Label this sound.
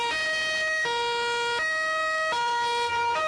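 siren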